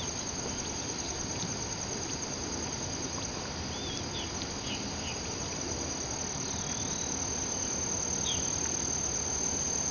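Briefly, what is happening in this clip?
Steady high-pitched insect chorus, several trills running together, with short high bird chirps now and then.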